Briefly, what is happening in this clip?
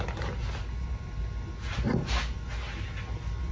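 Kitchen handling noises from someone moving about off-camera: a few light knocks and clicks.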